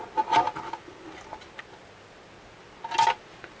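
Handling noises from an opened router circuit board being moved by hand: a soft rustle about half a second in and a brief sharp click about three seconds in, over faint room background.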